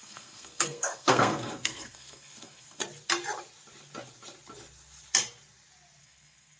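Steel spatula scraping and knocking against a metal kadai as spiced onion masala is stirred and fried in oil, with a light sizzle. The masala is being fried down (bhuna) in the oil. The stirring strokes stop about five seconds in, leaving a faint low hum.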